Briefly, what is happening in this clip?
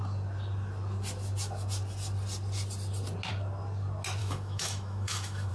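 Kitchen knife cutting through a watermelon's firm rind: a run of light clicks.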